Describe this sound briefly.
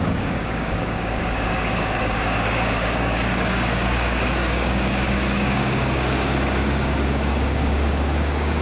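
Diesel engine of an Isuzu Giga tractor unit hauling a shipping container trailer, running steadily as the truck drives past, with tyre and road noise.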